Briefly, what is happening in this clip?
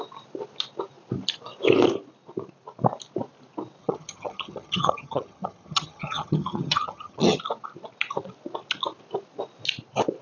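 Close-miked eating sounds from one person: steady chewing with wet lip smacks and mouth clicks, and slurps as he drinks from a bowl.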